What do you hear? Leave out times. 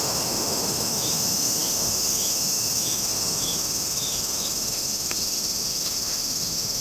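Cicadas singing: a loud, steady, high-pitched sizzling drone that starts abruptly, with faint short chirps over it at times.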